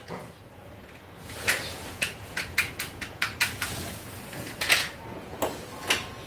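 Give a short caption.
Irregular sharp clicks and knocks of kitchen handling.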